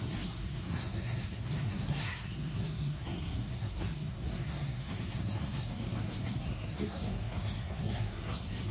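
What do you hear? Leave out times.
Outdoor background.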